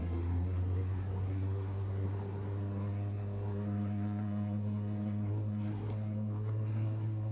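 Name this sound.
outboard motor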